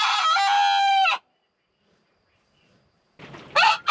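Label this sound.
rooster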